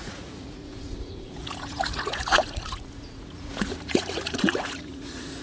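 Water splashing in two bursts, about two and four seconds in, as a fish thrashes at the surface beside the angler's hand.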